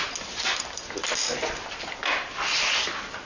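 A small terrier scuffling on a rug and tile floor as it rolls over, with a few sharp clicks among the rustling.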